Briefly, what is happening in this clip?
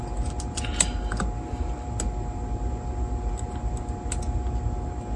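Scattered light clicks and taps of a metal hook against the small parts of a cassette deck's tape transport as a drive belt is worked onto the motor pulley, over a steady low hum.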